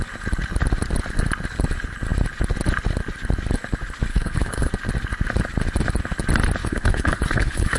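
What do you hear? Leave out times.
Mountain bike rolling over a loose gravel road: tyres crunching on stones and a constant rattling, jolting rumble carried up through the bike-mounted camera.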